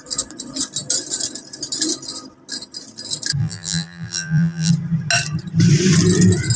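Dough being kneaded by hand in a glass bowl, with a bangle and ring clinking lightly against the glass in quick, irregular taps. A low rumble joins in about halfway through.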